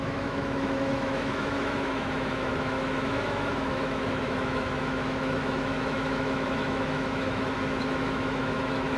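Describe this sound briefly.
Diesel engine of a Hyundai 220 hydraulic excavator running steadily under load as it digs and swings soil into a dump truck, its pitch shifting slightly now and then. The truck's idling diesel is likely blended in.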